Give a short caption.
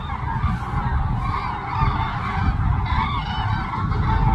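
A large resting flock of wild geese calling all together: a dense, unbroken chorus of overlapping honks, with a low rumble underneath.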